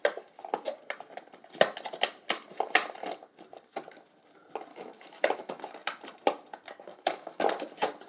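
Hands working inside a toy's cardboard box with a plastic window, making irregular clicks, taps and light crinkles as a small plastic pickaxe accessory is pulled free.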